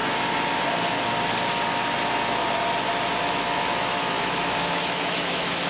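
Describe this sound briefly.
Bimatech CNC stone machining centre roughing a marble block with a mushroom cutter: a steady, loud grinding of the cutter in the stone under a constant hiss of water coolant.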